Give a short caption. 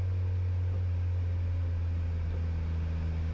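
Ford Fiesta ST's engine heard from inside the cabin while driving.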